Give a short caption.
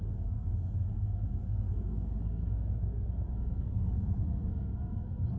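Car driving, heard from inside the cabin: a steady low rumble of engine and tyres on the road that swells and eases slightly with the bends.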